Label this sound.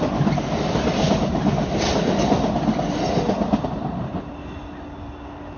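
passenger train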